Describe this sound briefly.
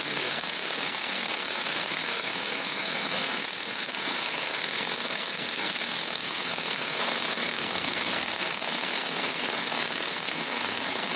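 Welding arc from a SIASUN robot's wire-fed (MIG) torch, running with a steady hiss while throwing spatter.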